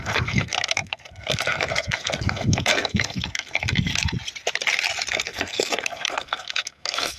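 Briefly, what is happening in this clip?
Handling noise of a car wiper blade being fitted to its wiper arm: irregular plastic and metal clicks, scrapes and rustling, with louder knocks here and there.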